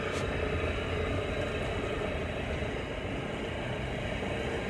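RV fresh-water pump motor switching on and running steadily, a light click about half a second in. It is pumping only air so far, with no water coming through yet while one line is still disconnected.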